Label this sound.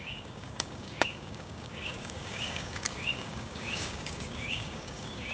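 bird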